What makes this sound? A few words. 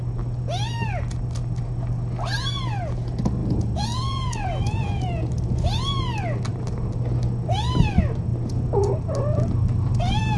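kitten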